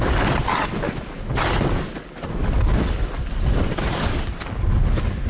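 Skis scraping and hissing through chopped-up snow in a run of turns, over a low rumble of wind on the microphone that grows stronger near the end.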